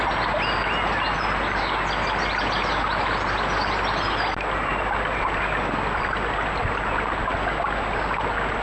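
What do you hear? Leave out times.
Small shallow stream flowing steadily over a shallow bed, a constant babble of water.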